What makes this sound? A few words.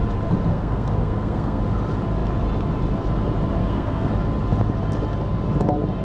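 background noise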